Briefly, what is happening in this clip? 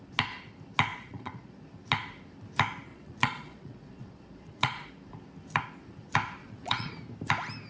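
Chef's knife slicing a fresh cucumber into thick rounds on an end-grain wooden cutting board.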